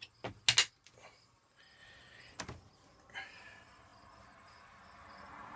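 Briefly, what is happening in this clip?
A few sharp knocks and clicks.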